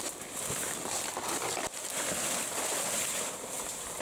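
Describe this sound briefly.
Leaves and undergrowth rustling and crackling as people push through dense forest vegetation on foot.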